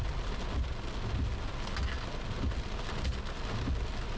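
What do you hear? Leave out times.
Heavy rain drumming on a car's roof and windshield, heard from inside the cabin: a loud, dense, uneven patter of drops.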